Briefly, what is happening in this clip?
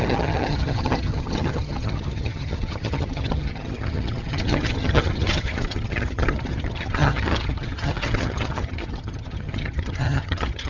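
Mountain bike tyres crunching and clattering over loose rocky scree on a descent, the bike rattling and rocks knocking in many sharp clicks.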